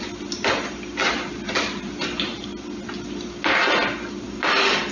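Irregular clinks and knocks of kitchen utensils against cookware, about seven in all, the two loudest past the middle, over a steady low hum.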